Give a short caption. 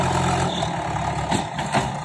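JCB 3DX backhoe loader's diesel engine running steadily as the front bucket pushes and lifts soil.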